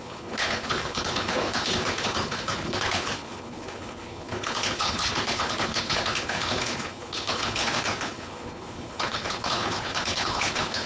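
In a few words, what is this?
clicking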